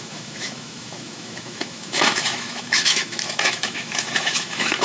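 A thin paperboard product box being opened by hand. A single sharp snap comes about two seconds in, then a run of scratchy cardboard rustling and scraping as the flap is worked open.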